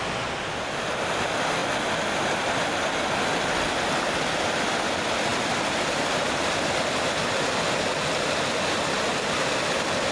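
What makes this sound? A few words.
creek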